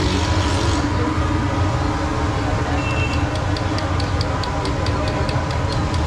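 Egg malpura batter frying in a large pan of hot oil over a gas burner: a steady low roar under a crackling sizzle. From about two seconds in, a quick even run of sharp pops, about three to four a second.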